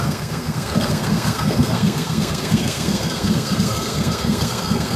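DAF army truck's engine idling steadily with a low, even rumble. It is kept running while the truck sits stuck in muddy water so that water does not run in through the exhaust.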